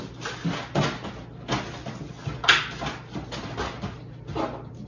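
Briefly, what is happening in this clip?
Groceries being put away in a refrigerator and kitchen cupboard.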